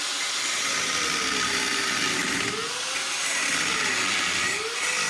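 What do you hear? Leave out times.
Small corded grinder running and grinding the steel weld seam of a microwave oven transformer, a steady loud grinding hiss. The motor's pitch sags and recovers several times as the wheel bites into the weld.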